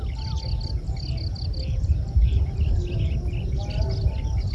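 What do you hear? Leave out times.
Outdoor nature ambience.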